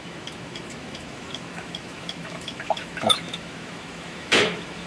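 Ramune soda being poured from its bottle into a drinking glass: scattered drips and small clicks, with a quick cluster of louder clinks about three seconds in. Near the end comes one short, loud rush of noise.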